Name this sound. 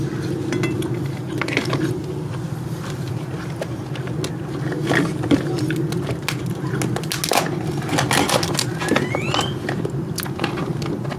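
crab shell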